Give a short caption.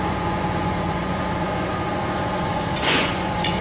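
Steady machine hum of several fixed tones from operating-theatre equipment.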